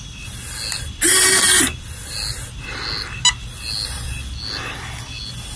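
Small electric motor of a scale RC4WD Warn Zeon 10 winch whirring in one short burst of about half a second, about a second in, reeling in the line to pull the overturned RC truck upright. Fainter short hissing pulses come at intervals between.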